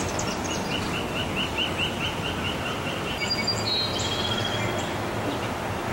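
A songbird singing faintly: a quick run of about a dozen short repeated notes, then a few higher chirps about three and a half seconds in, over a steady hiss.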